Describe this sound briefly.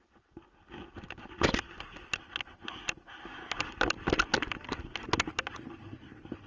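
Wind rushing over an action camera's microphone in flight.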